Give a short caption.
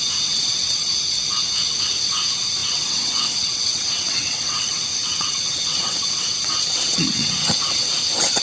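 Night insects, crickets, chirring steadily.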